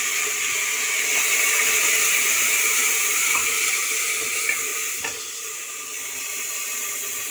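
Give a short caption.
Garlic-onion paste sizzling in hot oil in an aluminium pressure cooker: the frying hiss starts abruptly as the paste goes in and slowly dies down as it fries. A ladle clicks against the pot a few times while stirring.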